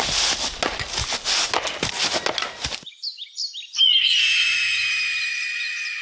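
An axe chopping and splitting firewood: a quick run of sharp wooden cracks that cuts off suddenly about two and a half seconds in. After a few short chirps, a bird of prey gives one long, falling screech, the stock 'eagle' cry, which fades away near the end.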